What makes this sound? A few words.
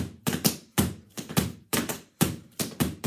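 tap shoes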